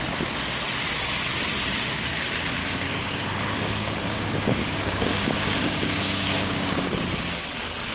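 A propeller aircraft engine running steadily under a loud, even rushing noise, with a few sharp knocks about halfway through.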